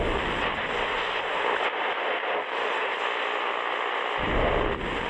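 Steady static-like hiss, joined by a deep rumble about four and a half seconds in.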